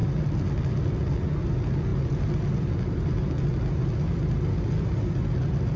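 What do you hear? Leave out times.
Boeing 737-800's CFM56 jet engines spooling up to takeoff thrust, heard inside the cabin over the wing.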